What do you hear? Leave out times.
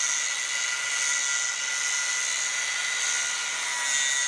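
Corded angle grinder with a cut-off wheel cutting through 1.5-inch steel tubing.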